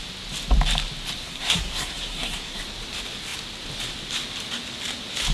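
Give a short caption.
Whitetail buck walking through dry fallen leaves: scattered crunching steps.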